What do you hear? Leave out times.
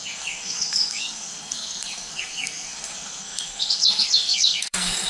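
Songbird nestlings begging with high, thin chirps in quick bursts.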